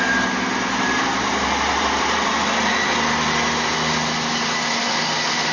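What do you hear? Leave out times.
Diesel multiple-unit trains running past under power, engine note rising and falling over the rumble of wheels on rail.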